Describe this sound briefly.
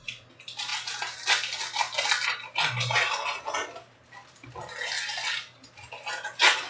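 Crinkling and rustling of foil trading-card pack wrappers being handled, in irregular bursts with a couple of short pauses.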